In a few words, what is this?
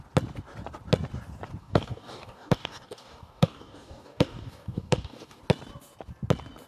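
basketball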